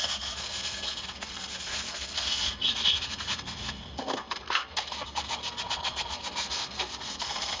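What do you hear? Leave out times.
Dishes washed by hand in a stainless steel sink: a soapy plastic container and a pot are scrubbed with the hands, with knocks of the dishes against each other and the sink.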